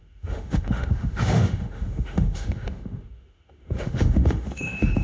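Husky grumbling and growling in drawn-out, rough vocal runs, very close to the microphone, in two stretches with a short pause between them.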